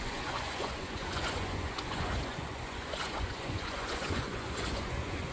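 Small ocean waves washing in shallow water, with steady wind noise on the microphone and a few faint splashes.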